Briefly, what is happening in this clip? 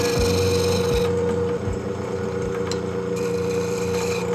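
Wood lathe spinning a wooden tool handle while a turning chisel cuts along it. A steady hum runs under a hissing, rasping cut that comes and goes in several passes.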